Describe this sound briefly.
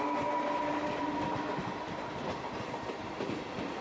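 Trenitalia E.464 electric locomotive pulling away past at close range, its motors whining in steady tones that rise in pitch.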